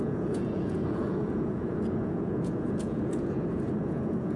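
Steady, loud low rumble of workshop machinery noise, with a few faint clicks scattered through it.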